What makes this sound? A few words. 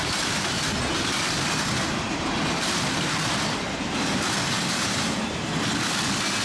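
freight train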